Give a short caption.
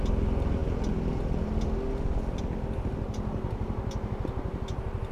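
Motorcycle engine running while riding.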